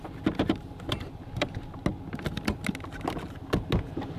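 Fish-finder display being fitted onto its swivel mount: a string of irregular sharp plastic clicks and knocks as it is turned and locked in place, the loudest pair near the end.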